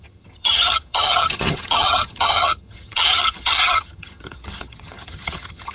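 Baby doll's built-in sound chip playing six short baby-voice sounds in three pairs, followed near the end by one steady beep.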